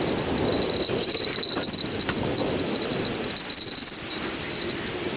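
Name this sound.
insects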